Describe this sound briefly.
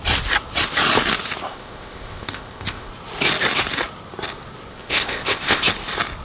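Ferro rod being struck with a scraper to throw sparks into grass tinder: several rasping scrapes in quick bursts, with a few sharp clicks between them.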